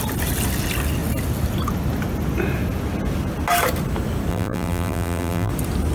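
Water poured from a stainless steel cup into a metal camping pot of rice, a splashing trickle in the first second or so. A single sharp knock about halfway through.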